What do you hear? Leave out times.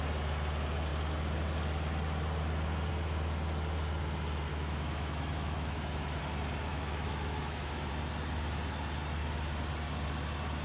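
Old Hoa Mai truck's diesel engine running steadily under load as the truck, loaded with acacia logs, climbs a dirt hill road, with a deep, even hum.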